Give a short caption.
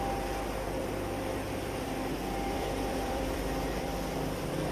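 Surf washing over rocks and seaweed at the edge of a tidepool.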